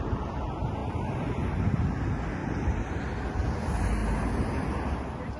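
Wind buffeting the microphone: a steady low rumble with no pauses.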